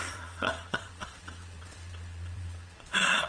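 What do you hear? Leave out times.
A man's short, breathy bursts of laughter.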